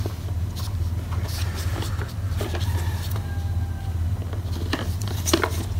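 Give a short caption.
Hands handling and turning a boxed GoPro Hero 8 Black: light rustles and scattered clicks of the plastic case and cardboard sleeve.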